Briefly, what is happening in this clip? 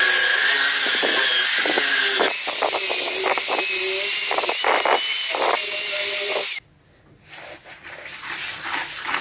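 A few sharp snips and clicks of scissors cutting packing tape.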